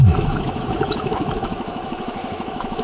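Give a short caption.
Underwater sound picked up by a swimmer's camera on a reef dive: a steady faint hum.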